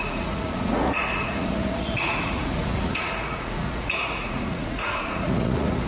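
Sharp metallic clanks at an even pace of about one a second, each ringing briefly, over a steady machine hum.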